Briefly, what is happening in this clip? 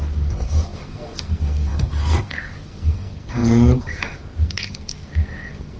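Pencil scratching and tapping on paper in short, uneven strokes, with light knocks against the table beneath.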